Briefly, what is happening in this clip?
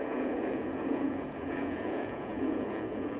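Twin jet engines of a Sukhoi Su-30 fighter running at high power during aerobatic manoeuvres: a steady, loud rushing roar that swells and eases a little.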